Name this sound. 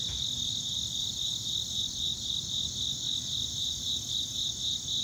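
insects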